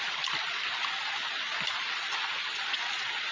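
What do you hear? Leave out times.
Close eating sounds of a man chewing grilled pork and rice by hand: scattered short, sharp mouth clicks and smacks over a steady hiss.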